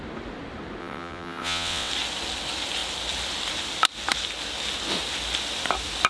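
Ground meat sizzling in a cast-iron Dutch oven over a wood fire, starting about one and a half seconds in, with a wooden spatula scraping and knocking against the pot several times as it is stirred. Before the sizzling begins there is only a low wind and river noise.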